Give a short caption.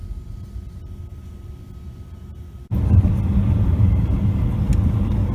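Car on the move, heard from inside the cabin.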